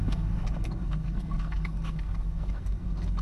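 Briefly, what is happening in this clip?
A man chewing a bite of soft shrimp quesadilla, with faint, irregular mouth clicks, over a steady low hum inside a car cabin.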